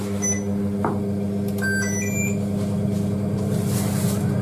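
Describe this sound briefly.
Induction cooktop's control panel beeping as the hob is switched on.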